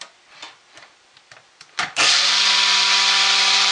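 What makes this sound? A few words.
immersion blender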